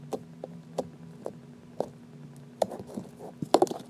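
Fingertips poking and pressing a soft slime, giving small clicky pops about twice a second. Near the end comes a quick run of louder clicks and knocks as a clear container is picked up and handled.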